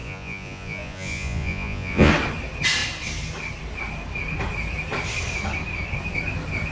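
Hydraulic 3-ton SQS100 telescopic boom crane on a truck extending its boom: a steady warbling high whine over a low engine rumble, broken by several short hissing squeals and a thump about two seconds in.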